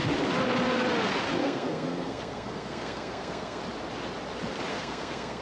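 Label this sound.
river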